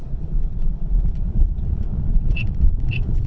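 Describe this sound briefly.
Car interior noise: a low, steady rumble of the engine idling at a standstill.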